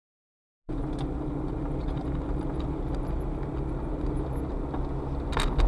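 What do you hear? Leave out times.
Car running, heard from inside the cabin through a dashcam microphone.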